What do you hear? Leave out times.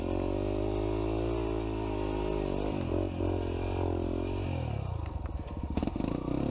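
Off-road motorcycle engine being ridden hard on a dirt trail, its revs rising and falling continually with throttle and gear changes. Occasional knocks and rattles come from the bike over rough ground.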